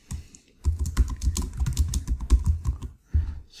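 Typing on a computer keyboard: a quick run of key clicks starting about a second in and stopping shortly before the end, as a short title is typed.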